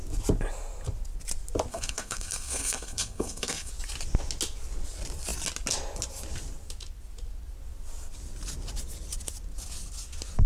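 Tarot cards being shuffled and dealt onto a satin-covered table: quick, crisp flicks and rustles of card stock, with a single low thump near the end.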